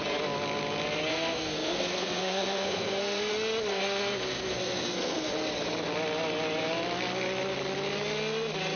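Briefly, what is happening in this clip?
TM K9C 125cc two-stroke shifter kart engine at racing speed.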